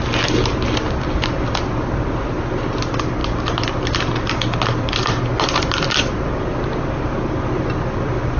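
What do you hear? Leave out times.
Gold foil blind-pack wrapper crinkling as it is handled and cut open with scissors.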